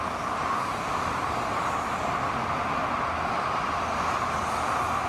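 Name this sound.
bullet train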